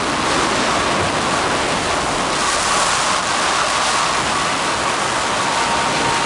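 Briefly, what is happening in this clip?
Steady roar of tornado wind from storm footage, an even rushing noise with no break. A faint steady tone runs under it at times.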